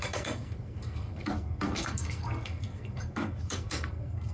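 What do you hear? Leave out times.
Hands splashing and sloshing water in a plastic basin while bathing a plastic baby doll, with irregular small splashes and light clicks as the doll knocks against the plastic. A steady low hum runs underneath.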